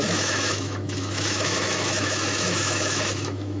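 Sewing machine stitching in two runs: a short run that breaks off about a second in, then a longer run that stops shortly before the end.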